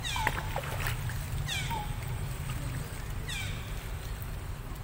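An animal's high calls, each sliding down in pitch, repeated four times about two seconds apart, with short chirps in between.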